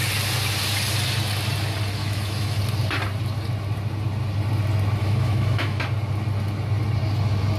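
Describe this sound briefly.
Tofu strips and ginger sizzling in hot oil in a metal wok.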